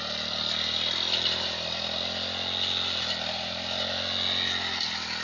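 Petrol brush cutter engine running at working speed, with its pitch dipping briefly a couple of times as it cuts roadside grass.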